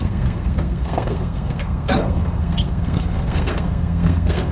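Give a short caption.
Small aviary birds (finches and canaries) giving short, high chirps scattered throughout, with wing flutters.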